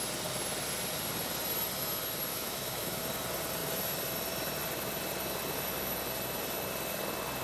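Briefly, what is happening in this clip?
Bell 407 helicopter running on the ground with its rotors turning: the Rolls-Royce 250 turboshaft whines steadily over the thrum of the main and tail rotors. The high whine creeps slowly up in pitch.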